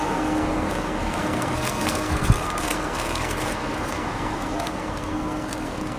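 Street background noise: a steady traffic hum, with a single low thump about two and a half seconds in.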